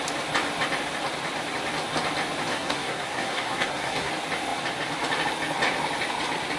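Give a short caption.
PKP class Ol49 steam locomotive standing in steam with its fire in: a steady hiss of escaping steam, with small irregular clicks and pops throughout. Its simmering boiler water is burbling.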